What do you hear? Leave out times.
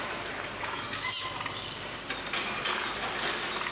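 Outdoor insects chirping and buzzing steadily.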